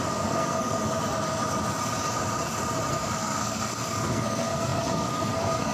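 Steady roar and sizzle of kababs deep-frying in a large karahi of hot oil over a burner, with two steady humming tones running through it.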